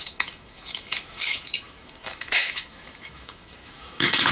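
Shears snipping and bending the thin metal collar (ferrule) off a bundle of brush bristles: a string of sharp clicks and short metallic crunches. The sharpest snap comes about two and a half seconds in, and a longer crunch follows near the end.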